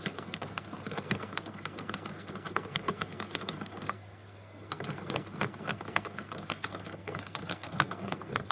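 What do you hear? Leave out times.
Wire balloon whisk beating egg yolks into cake batter in a stainless steel bowl.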